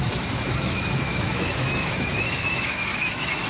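Kiddie dragon roller-coaster train rumbling steadily along its steel track, with a thin, wavering high tone riding over the rumble.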